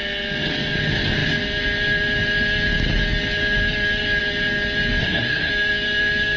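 Spec Racer Ford Gen3 race car engine running at a steady, high pitch under load, with a low rumble that swells and fades a few times, loudest about two and a half seconds in.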